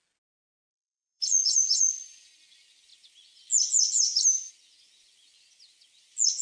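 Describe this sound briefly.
Small songbirds chirping.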